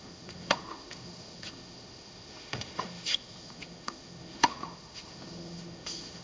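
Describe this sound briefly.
Tennis balls struck with a racket and bouncing on a hard court.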